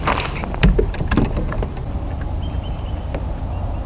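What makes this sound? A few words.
fishing boat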